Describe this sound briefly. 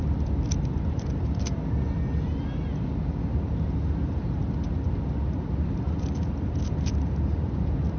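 Plastic clicks and clacks of a 3x3 Rubik's cube being turned fast, in bunches of quick turns, over a steady low cabin drone of a vehicle in motion.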